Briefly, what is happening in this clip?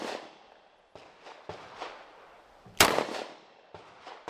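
9mm Canik Mete MC9 pistol shots.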